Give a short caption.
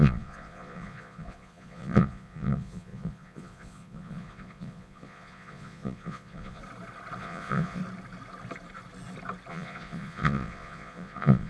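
Small sailing dinghy's hull slapping into waves.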